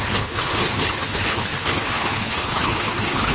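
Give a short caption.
Engine-driven drum rice thresher running steadily as bundles of rice stalks are fed in, an engine hum under a steady rushing, threshing noise.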